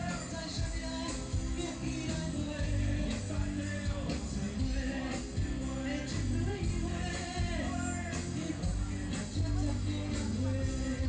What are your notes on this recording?
anti-nuclear protesters, Former Vice President speech, Sony PCM D50 + Soundman OKM II